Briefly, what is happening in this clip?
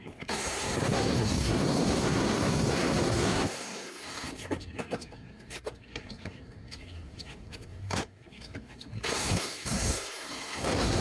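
Handheld electric circular saw cutting a wooden board.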